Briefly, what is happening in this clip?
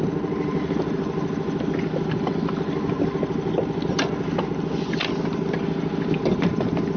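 Steady low engine hum, like a motor idling, with a few scattered light clicks and knocks.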